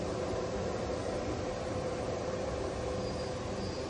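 Anderson CNC router running: a steady rushing noise with a faint steady hum underneath.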